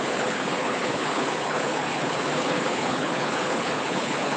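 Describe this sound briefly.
Kobe Municipal Subway train running, a steady, loud rushing of wheels and air with a faint tone that comes and goes.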